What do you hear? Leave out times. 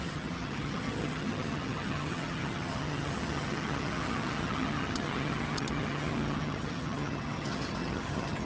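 Night-time city road traffic: vehicles passing with a steady hum of tyres and engines.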